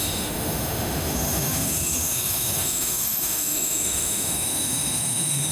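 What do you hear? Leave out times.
Freight cars of a long train rolling past on a curve, a steady rumble of wheels on rail. Over it are high, shifting squeals that come and go: wheel flanges grinding against the rail through the curve.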